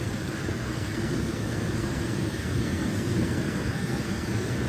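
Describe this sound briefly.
Heavy thunderstorm rain pouring steadily onto a wet street and pavement.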